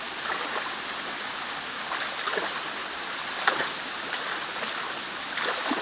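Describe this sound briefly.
Shallow stream running steadily, with splashing several times as bare feet wade through the water.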